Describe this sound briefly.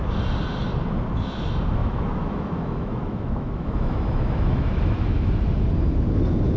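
Car driving through city streets.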